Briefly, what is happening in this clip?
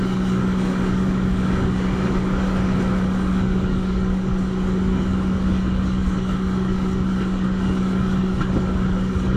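Jetski (personal watercraft) engine running at a steady, unchanging pitch, with a rough low rush underneath.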